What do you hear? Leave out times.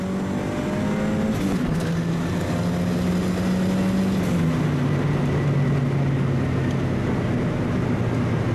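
Turbocharged Honda B18C inline-four, fitted with a Turbonetics T3/T4 turbo at 7 psi, heard from inside the car's cabin. It drones steadily.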